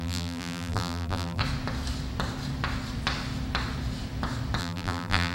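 Chalk writing on a chalkboard: faint, irregular taps and short scratchy strokes as letters are written, over a steady low electrical hum.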